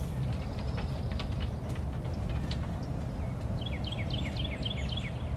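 Steady low outdoor rumble, with a bird calling a quick run of about eight short falling chirps between about four and five seconds in. A few faint clicks come in the first two seconds.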